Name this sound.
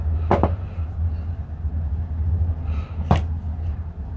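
pliers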